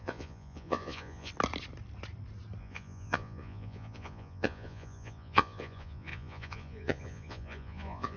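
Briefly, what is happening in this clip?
Pickleball paddles hitting a plastic pickleball in a drill rally.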